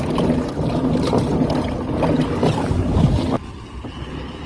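Kayak sounds on calm water: water lapping and knocking at the plastic hull with wind on the microphone, dropping suddenly quieter about three and a half seconds in.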